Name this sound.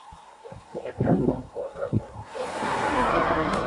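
outdoor ambience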